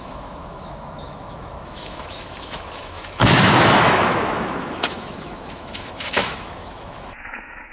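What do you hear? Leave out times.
Two big firecracker explosions.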